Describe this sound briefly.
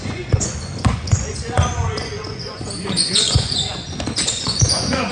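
A basketball bouncing on an indoor court during a game, with many sharp knocks, mixed with indistinct voices of players and onlookers echoing in the gym.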